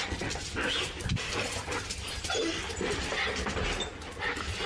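Excited dogs whining and yipping in short, irregular bursts.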